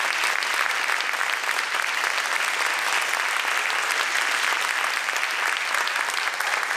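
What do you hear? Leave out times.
Audience applauding steadily, many hands clapping together into a continuous patter.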